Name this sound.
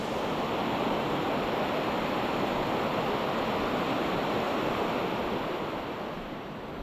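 stream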